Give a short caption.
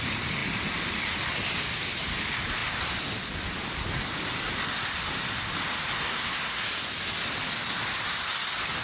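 Steady rushing noise of wind buffeting the microphone, mixed with the hiss of cross-country skis gliding over snow.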